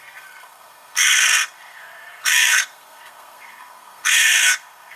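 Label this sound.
crow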